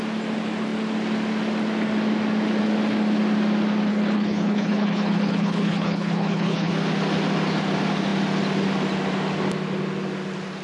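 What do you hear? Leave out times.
High-powered outboard motors of bass boats running at speed on plane, a steady loud drone whose pitch steps up and down as boats pass one after another.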